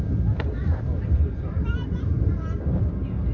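Steady low rumble of an MBTA Red Line subway car rolling along a station platform as the train pulls into the station, heard from inside the car. A single sharp click comes less than half a second in.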